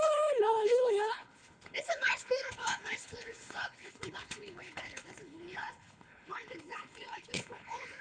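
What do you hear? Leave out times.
Children shouting and yelling without clear words.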